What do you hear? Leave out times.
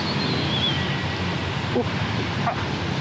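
Steady rushing noise of wind on the microphone and wet pavement while riding an electric bicycle in the rain.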